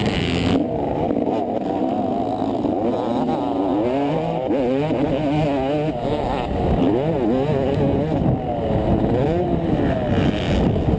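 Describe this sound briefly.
Motocross dirt bike engine heard from a camera on the bike, revving hard and dropping off again and again as the rider accelerates, shifts and rolls off through turns.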